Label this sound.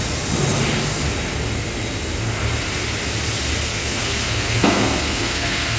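forging hammer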